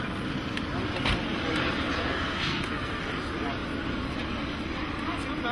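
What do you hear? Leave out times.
Steady low rumble of a vehicle engine running close by on the street.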